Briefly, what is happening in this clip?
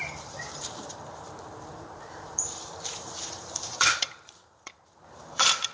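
Batoning firewood with a Timber Wolf Armor of God bowie knife.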